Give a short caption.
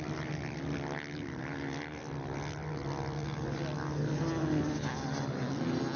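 Several off-road motorcycles racing on a sand track, their engines revving up and down as they accelerate and ease off through the corners.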